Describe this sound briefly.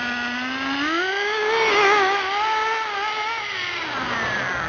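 Ported .18 nitro glow engine of an RC buggy running.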